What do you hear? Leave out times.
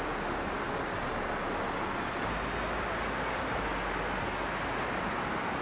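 Waterfall: a loud, steady rush of falling water with no break in it.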